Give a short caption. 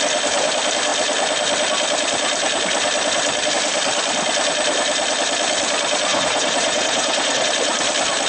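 Boat's outboard motor running steadily, a continuous even mechanical hum with a thin steady high tone over it.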